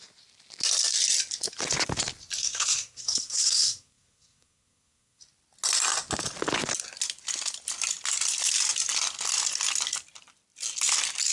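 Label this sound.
toy cars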